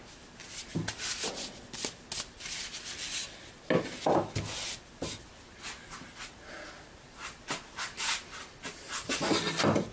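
Gloved hands rubbing and handling a wooden hand-saw handle on a plywood workbench: irregular scuffs and scrapes with a few light knocks, loudest about four seconds in and again near the end.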